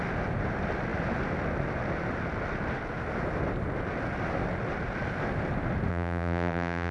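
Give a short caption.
Steady rush of airflow buffeting the onboard camera's microphone on an Easy Glider Pro RC glider in flight.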